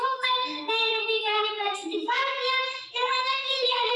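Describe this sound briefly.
A young girl's voice through a microphone, reciting in a sung, drawn-out style with long held notes and short pauses between phrases.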